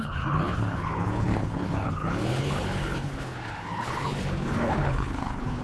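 1969 Ford Mustang's V8 revving up and down repeatedly, with its tyres skidding and squealing as the car is thrown around on tarmac.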